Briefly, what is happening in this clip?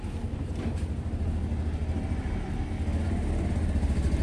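A steady low mechanical rumble that holds an even level and pitch throughout.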